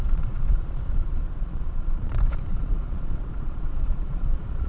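Car driving at speed, heard from inside the cabin: a steady low engine and road rumble, with a couple of faint clicks a little over two seconds in.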